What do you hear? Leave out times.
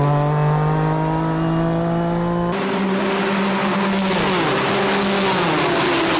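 GT race car engines running at racing speed on track.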